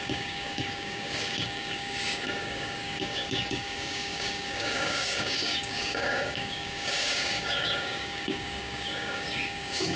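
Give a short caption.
Apple Pencil tip tapping and stroking on the iPad Pro's glass screen: scattered sharp clicks.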